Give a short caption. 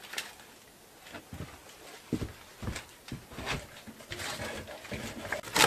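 Handling sounds at a small steel wood-burning stove while it is being loaded and lit: scattered clicks, clatter and rustling.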